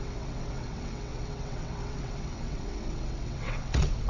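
Steady low electrical hum with faint room noise, then two sharp, loud clicks close together near the end.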